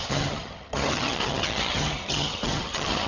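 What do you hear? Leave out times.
Tap shoes of several dancers striking a studio floor together, a dense rhythmic run of taps drilling tap rudiments.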